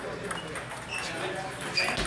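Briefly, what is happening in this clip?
Table tennis balls clicking off paddles and tables from several tables at once, irregular short pings over indistinct chatter.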